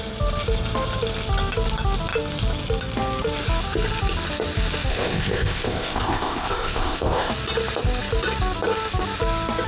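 Red curry paste frying in hot oil in a metal wok: a steady sizzle, with the scrape and clack of a metal spatula stirring it against the pan many times. The paste is being fried until fragrant.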